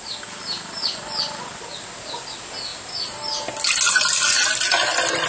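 Water poured from a jug into a plastic bottle, a loud splashing rush that starts about three and a half seconds in. Before it, short high chirps repeat every fraction of a second.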